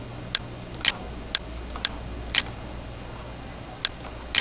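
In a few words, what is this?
computer mouse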